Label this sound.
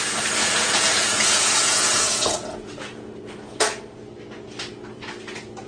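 water tap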